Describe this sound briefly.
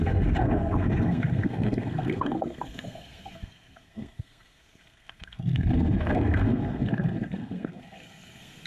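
Scuba diver's regulator heard underwater.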